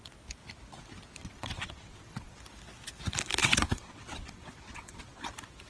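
Thin foam wrapping sheet and plastic packaging rustling and crinkling as they are unwrapped by hand, with scattered small crackles and a louder burst of crinkling about three and a half seconds in.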